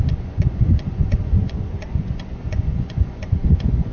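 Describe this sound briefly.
Wind buffeting the microphone in uneven gusts.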